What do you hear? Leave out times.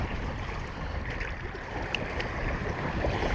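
Wind buffeting the camera microphone in gusts, over small waves lapping on a rocky shoreline.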